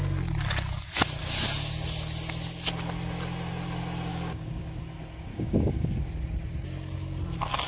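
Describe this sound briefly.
A car engine's low steady hum as the car creeps forward, with several short crushing noises as its tyre rolls over and flattens food: a carton of chopped tomatoes, hard-shelled candy-coated chocolates and slices of bread.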